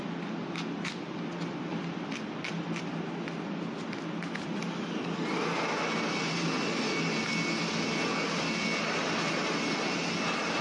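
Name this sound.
machine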